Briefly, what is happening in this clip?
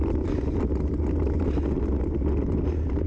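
Wind on the microphone of a bike-mounted camera and the rumble of a bicycle rolling over a dirt and grass trail: a loud, steady low rumble.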